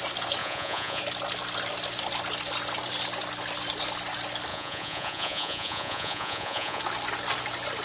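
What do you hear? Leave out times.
Several thin streams of water falling into a fish pond and splashing steadily on its surface, with a steady low hum underneath.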